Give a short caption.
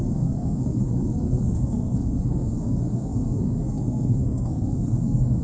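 Steady low rumble of a jet airliner's engines and airflow heard from inside the passenger cabin, while the plane is on its descent.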